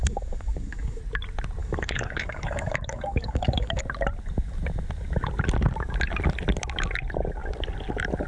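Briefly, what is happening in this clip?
Muffled underwater noise through a camera's waterproof housing: gurgling, sloshing water under a low rumble, with many sharp clicks and knocks as a speared fish, the spear shaft and the speargun line are handled.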